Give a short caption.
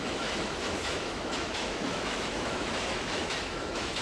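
New York City subway train running on the track close by: a loud, steady noise of wheels on rail, with frequent clicks as the wheels pass over rail joints.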